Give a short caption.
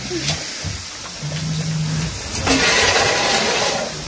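Bear cubs humming while they feed.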